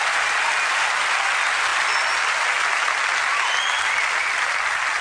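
Large audience applauding steadily, with a few faint whistles rising above the clapping.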